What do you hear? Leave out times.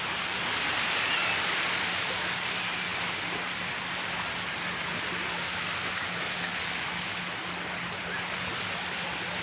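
Small waves washing over a shallow beach.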